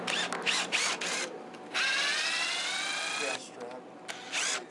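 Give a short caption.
Dead-blow hammer striking a wooden board held against the form wall, knocking the form loose from a cured epoxy table top.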